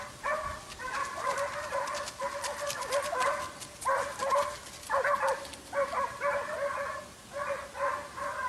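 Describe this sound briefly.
Scent hounds giving tongue while working a trail: a fast, near-continuous run of short, high yelping bays, overlapping at times, that starts suddenly and stays faint.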